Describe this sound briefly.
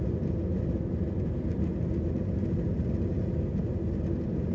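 Cabin noise of an Airbus A321 at takeoff thrust, heard from a window seat over the wing: a loud, steady, deep rumble and whir of the jet engines and airflow as the airliner climbs away after takeoff.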